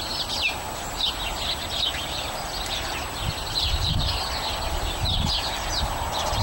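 House sparrows chirping repeatedly in short, high notes, with a few low rumbles in the second half.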